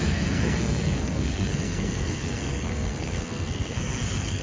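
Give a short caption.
Steady road traffic noise, a continuous rumble of cars and other vehicles on a busy road.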